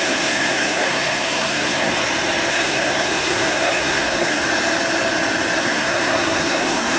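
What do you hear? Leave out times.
Industrial heat gun running steadily, its fan giving a continuous rushing hiss with faint steady tones from the motor, as it melts and fuses a layer of beeswax encaustic.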